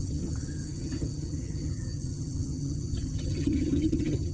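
Small electric pressure-washer pump running steadily with a low rumble, and its jet of water spraying onto an air conditioner's indoor coil near the end.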